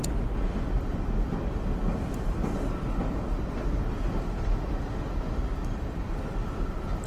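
Train running across the bridge overhead: a steady, heavy rumble, with a faint steady tone joining about two and a half seconds in.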